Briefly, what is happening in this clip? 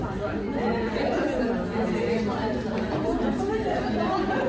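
Chatter of a group of people talking at once, overlapping voices with no single voice standing out.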